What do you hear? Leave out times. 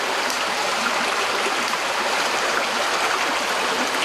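Shallow stream water flowing over rocks: a steady, unbroken rush of water.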